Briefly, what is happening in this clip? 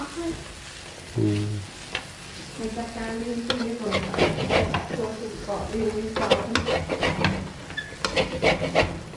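A metal spatula repeatedly scraping and clinking against a wok while noodles and kale are stir-fried, with the food sizzling in the hot pan. The scrapes come in quick, irregular strokes.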